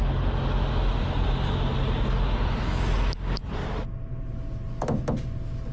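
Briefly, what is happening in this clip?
Semi truck's diesel engine idling.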